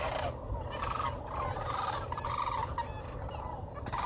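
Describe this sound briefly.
A large flock of sandhill cranes calling, many birds at once in a dense, continuous chorus of overlapping calls.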